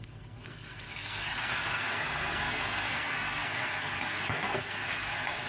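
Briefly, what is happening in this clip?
Ham and imitation crab sticks sizzling in oil in a frying pan.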